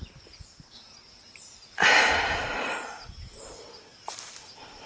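A person's loud breathy exhale, starting suddenly about two seconds in and fading out over a second or so.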